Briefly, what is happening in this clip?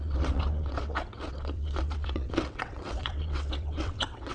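Close-miked eating: crunching bites of raw onion and chewing of biryani rice, with many sharp crunches throughout. A steady low hum runs underneath.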